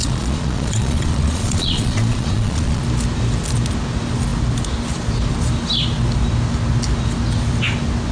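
A bird giving short chirps, each sliding quickly downward, a few seconds apart, over a steady low hum, with faint scattered clicks.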